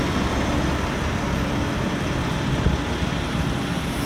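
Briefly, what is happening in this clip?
Semi truck diesel engine running at idle with a steady hiss.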